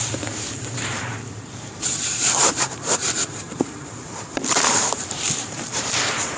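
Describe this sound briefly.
Hands crumbling and sifting dry powdery soil in a plastic basin: soft hissing pours and crunches.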